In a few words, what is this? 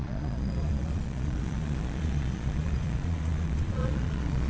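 traffic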